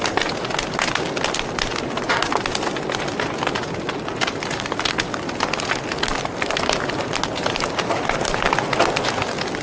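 Wood fire in a fireplace crackling: burning logs give irregular sharp pops and snaps over a soft hiss of flame. The loudest pop comes about six and a half seconds in.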